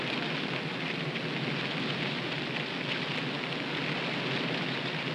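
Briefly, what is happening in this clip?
A backfire burning uphill through conifer forest.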